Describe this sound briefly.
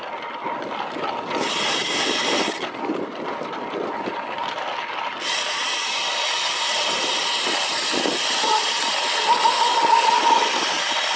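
Road bike rolling fast down a dirt fire road: a steady rough rumble and rattle of tyres over loose dirt and gravel and the bike shaking over the ruts.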